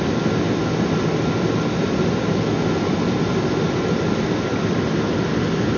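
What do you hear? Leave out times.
Steady interior noise of a city bus heard from a passenger seat.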